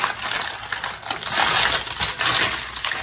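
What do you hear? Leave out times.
Thin white wrapping paper rustling and crinkling as it is unfolded from around a glass Christmas bauble, a continuous crackle of many small sharp crinkles.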